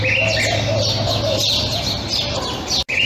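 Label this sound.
bulbul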